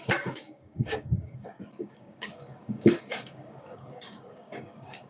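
Irregular clicks, knocks and clatter from an opened dot-matrix printer being handled: its sheet-metal chassis and circuit boards are moved and worked on by hand. The loudest knocks come about a third of a second and about three seconds in.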